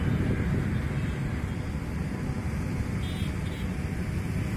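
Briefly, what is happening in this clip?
Steady street traffic noise.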